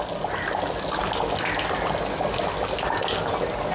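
Ground coconut paste being poured from a bowl into a pot of simmering curry: quiet wet plops and bubbling, with many small soft pops.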